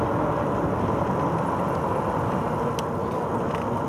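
Steady riding noise of a RadRover 5 fat-tire e-bike on a trail: tires rolling, with a faint steady hum.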